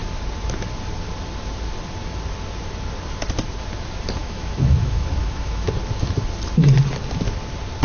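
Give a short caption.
Computer keyboard typing: scattered single keystrokes and short runs of a few keys, with pauses between them.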